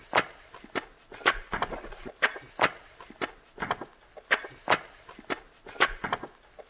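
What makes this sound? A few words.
knocks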